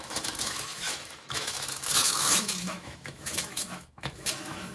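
Crinkling and rustling of a diamond painting canvas and its clear plastic cover film as hands smooth it flat and lift the film, in irregular bursts, loudest a couple of seconds in.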